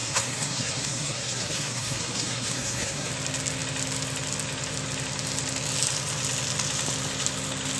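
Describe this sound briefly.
Ghee sizzling and frying under an uttapam on a hot tawa, steady throughout, over a low steady hum.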